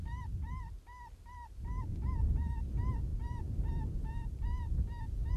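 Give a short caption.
Predator call sounding a canine-like whimpering distress cry.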